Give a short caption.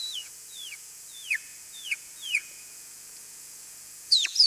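A human vocal mimic imitating a baby chick.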